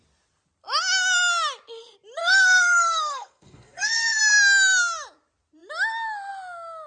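Young pet macaque screaming: four long, high calls about a second apart, each rising and then falling in pitch, the last one fainter.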